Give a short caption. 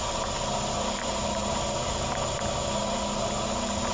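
Air compressor running steadily while a flat car tyre is inflated through an air hose and chuck.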